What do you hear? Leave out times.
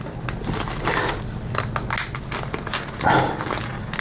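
Small clear plastic parts bag crinkling as it is handled and opened to get screws out, a run of irregular light crackles.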